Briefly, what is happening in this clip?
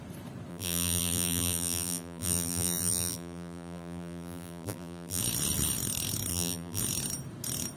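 Spinning fishing reel's clicker ratcheting in short bursts as the reel is turned.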